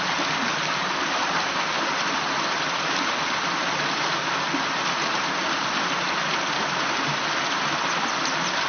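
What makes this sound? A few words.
stream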